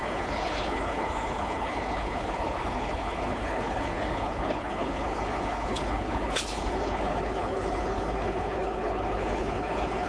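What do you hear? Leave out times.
Diesel High Speed Train (HST) test train running, its power-car engine giving a steady drone with a hum of held tones. A few sharp clicks come through.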